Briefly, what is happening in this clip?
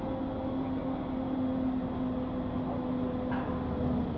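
Cargo crane hoisting a spreader load of newsprint paper reels.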